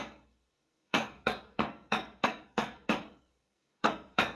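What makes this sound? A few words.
hammer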